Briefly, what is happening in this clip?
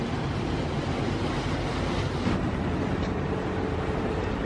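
A boat's engine running steadily under way, a low continuous rumble mixed with the rush of water.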